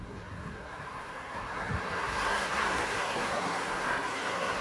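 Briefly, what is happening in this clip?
An M62-type diesel locomotive hauling a freight train past.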